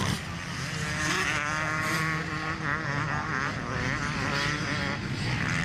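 Motocross motorcycle engines revving, the pitch rising and falling over and over as the throttle is worked. The sound drops and changes character about half a second in.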